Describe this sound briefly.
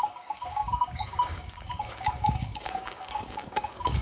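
Small bells on grazing sheep tinkling irregularly as the flock moves along.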